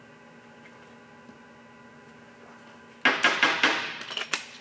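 A quick run of hard, clattering knocks about three seconds in, lasting over a second, like parts or tools being handled on a workbench. A steady low hum runs underneath.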